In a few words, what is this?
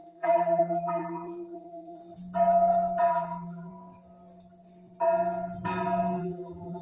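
bell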